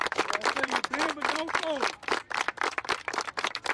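A group of people clapping fast and unevenly together, with raised voices shouting and whooping over the applause.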